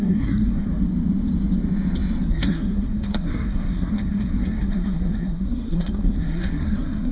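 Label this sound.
lantern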